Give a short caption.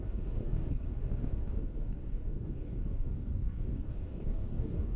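Wind rushing over an action camera's microphone in flight under a tandem paraglider.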